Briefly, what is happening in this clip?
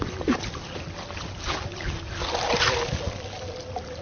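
Water splashing and trickling beside a kayak as a mesh net is moved through shallow river water.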